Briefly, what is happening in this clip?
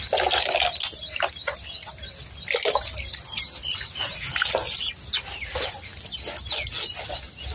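Wet cow-dung slurry being smeared and patted by hand onto a mud wall: irregular soft wet slaps and squelches. A steady high chirping ticks on behind it.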